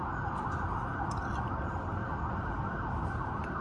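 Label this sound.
siren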